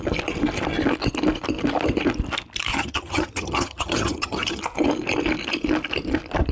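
Close-miked chewing and wet mouth sounds of a person eating spicy stir-fried webfoot octopus with beef intestines, a dense run of quick, irregular smacking clicks.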